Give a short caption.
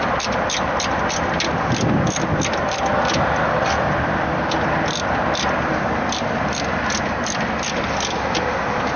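Steady running noise and low hum of a refrigeration condensing unit, with many small, sharp metallic clicks from hand tools and wiring being worked on it.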